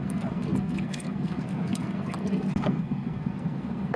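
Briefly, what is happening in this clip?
An electric lunch box being filled and packed: sharp clicks and knocks of stainless steel containers and a plastic lid being set into place.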